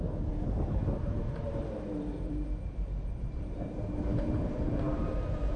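Giant pendulum ride in motion: a loud, continuous low rumble of air rushing past the microphone and the ride's machinery, with a steady hum that drops out and comes back as the arm swings.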